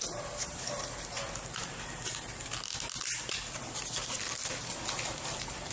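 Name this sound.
plastic packaging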